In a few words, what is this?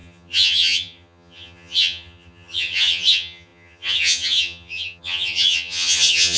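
budgerigar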